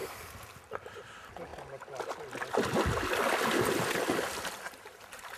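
A hooked silver (coho) salmon splashing at the surface of a shallow river: a short splash at the start, then a longer spell of splashing from about two and a half seconds in.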